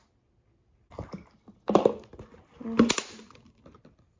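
A water bottle being handled: a sharp click, then a few short knocks and rustles, the loudest about two and three seconds in.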